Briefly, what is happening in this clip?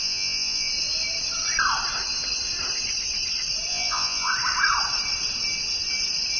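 Outdoor ambience.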